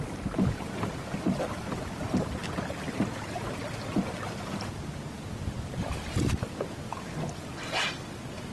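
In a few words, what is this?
water lapping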